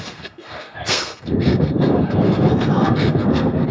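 Wind buffeting the microphone of a body-worn camera as the wearer runs. It comes in as a loud, fluttering rumble about one and a half seconds in.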